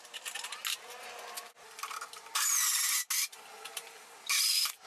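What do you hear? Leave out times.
Steel pieces and hand tools being handled on a workbench: scattered clinks, taps and scrapes of metal on metal.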